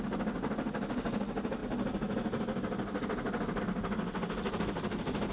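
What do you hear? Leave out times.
Steam locomotive hauling a train of coaches approaching under steam, its running noise growing steadily louder as it nears.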